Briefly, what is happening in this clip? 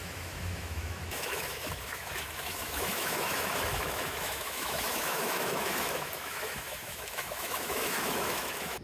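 Wind rumbling on the microphone.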